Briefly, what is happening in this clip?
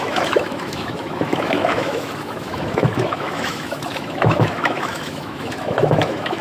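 Paddle strokes in water as a small boat is paddled by hand.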